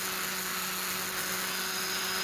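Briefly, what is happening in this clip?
Radio-controlled model airplane's motor and propeller heard from the camera on board.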